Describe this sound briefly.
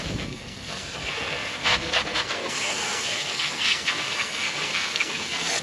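Water jetting from a hose sprayer onto a racing kart.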